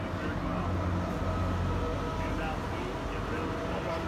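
A low engine hum swells for about two seconds and fades, under faint background voices.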